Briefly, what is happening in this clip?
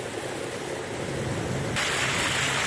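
Water rushing past the bow of a motoring sailboat, with wind buffeting the phone's microphone.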